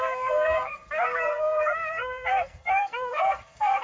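A pack of rabbit-hunting beagles baying together: several long, overlapping howls at different pitches, with brief gaps about a second in and twice near the end.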